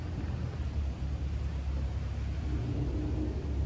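A Ferrari twin-turbo V8 supercar's engine runs at low revs with a steady, deep rumble while the car rolls slowly through traffic.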